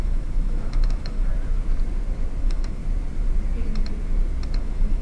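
Computer mouse buttons clicking several times, some in quick pairs, over a steady low hum.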